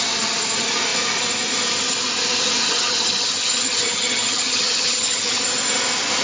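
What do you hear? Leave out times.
CNC plasma torch cutting a steel rectangular tube.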